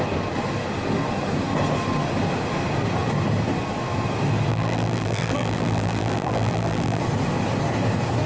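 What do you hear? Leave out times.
Single-car diesel local train heard from inside the cab end while running along single track: a steady drone from the engine and wheels.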